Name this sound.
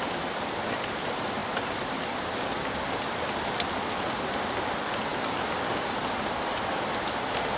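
rain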